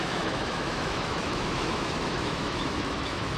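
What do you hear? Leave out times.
Steady ocean surf and wind noise on the microphone.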